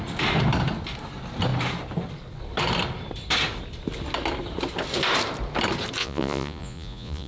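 Wheelbarrow knocking and rattling as it is wheeled off a utility trailer and down a metal mesh ramp, with footsteps on the trailer deck: a string of separate clanks and thumps, about one or two a second.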